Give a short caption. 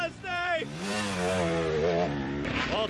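Dirt bike engine revving in short bursts.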